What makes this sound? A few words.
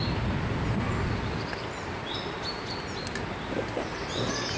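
birds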